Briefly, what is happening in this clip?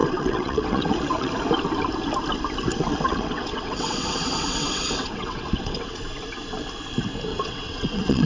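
Scuba regulator breathing underwater.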